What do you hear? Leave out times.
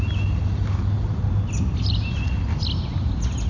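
Small birds chirping in many short, high calls throughout, over a low, steady background hum.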